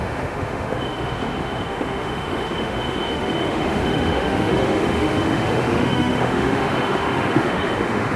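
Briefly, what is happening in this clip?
Street traffic and idling vehicle engines: a continuous rumble of road noise.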